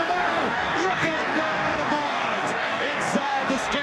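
A man's voice commentating over steady stadium crowd noise.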